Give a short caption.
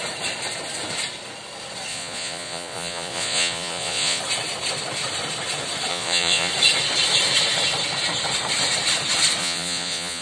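Hitachi hydraulic excavator's diesel engine running steadily while its log grapple lifts and swings logs onto a stack, with scattered knocks and clatter of logs striking the pile.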